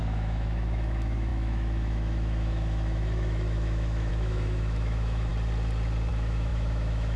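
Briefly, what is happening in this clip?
Massey Ferguson compact tractor's diesel engine running steadily while it works its front loader, heard from the seat.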